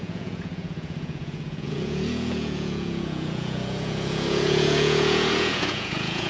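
Motor scooter passing close by from behind and riding on ahead: its engine grows louder to a peak about two-thirds of the way through, then eases off as it pulls away.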